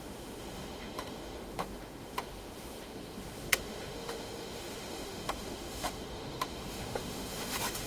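Steady low hum inside the cabin of a Mercedes 190 (W201) rolling slowly, with scattered light ticks and clicks at uneven intervals, one sharper click about three and a half seconds in.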